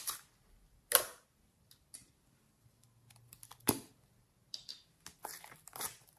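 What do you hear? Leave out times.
Hands squeezing, stretching and folding glossy slime.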